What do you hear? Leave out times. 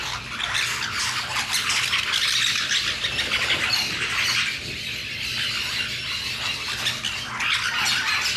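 Flock of small green parakeets feeding together, calling constantly in a dense chatter of many overlapping high, scratchy squawks.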